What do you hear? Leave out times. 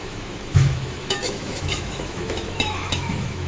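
A spoon stirring cooked ghee rice in a metal pot.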